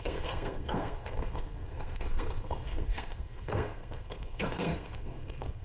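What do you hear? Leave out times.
Kitchen handling noises: scattered knocks and clatter as a saucepan of barbecue sauce is fetched from the stove and set down on the counter.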